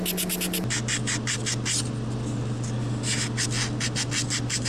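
Emery cloth rubbed by hand over the outer edge of a hydraulic ram seal in quick back-and-forth strokes, about seven a second, with a pause of about a second midway. The strokes sand off the seal's green preservative coating down to bare metal so that bearing mount will stick.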